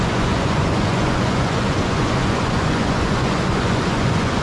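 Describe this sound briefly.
Waterfall: a steady rush of falling water.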